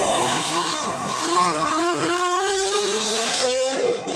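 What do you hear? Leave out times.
Ferrari 360 Challenge Stradale's V8 engine revving and accelerating hard, its pitch climbing and dropping sharply many times with throttle blips and gear changes.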